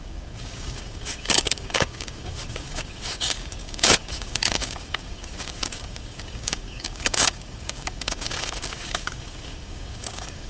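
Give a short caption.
Masking tape being peeled off the edges of a painted panel: a string of separate sharp crackles and clicks.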